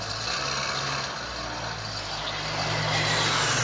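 Propeller drone of a low-flying twin-engine turboprop aircraft approaching, a steady hum growing louder over the last second or so.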